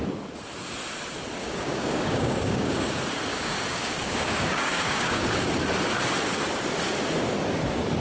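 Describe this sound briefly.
Storm surf surging against a metal seawall: waves break and wash up the wall in repeated swells.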